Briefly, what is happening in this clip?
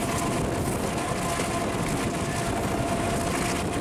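Diesel locomotive running steadily along the line, heard from its side walkway: a continuous mix of engine noise and wheels rolling on the rails, with some clickety-clack over the rail joints.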